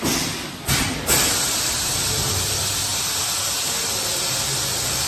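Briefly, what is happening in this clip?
Automatic tape cutting machine's pneumatics during a shaft exchange.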